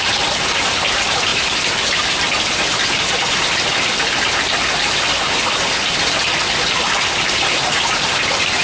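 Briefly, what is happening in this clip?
Small garden fountain splashing steadily, a continuous patter of falling water.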